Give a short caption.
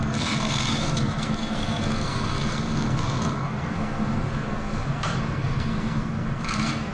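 Scraping and rubbing from hand repair work on a shower's tile and marble.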